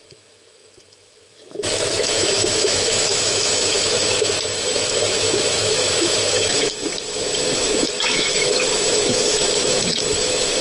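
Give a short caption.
Water noise recorded underwater by a diver's camera.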